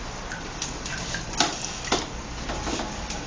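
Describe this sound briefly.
Tabletop fountain: water dripping and trickling off the rim of a stone-filled glass bowl into a ceramic pot, with scattered louder drips, over a steady low hum.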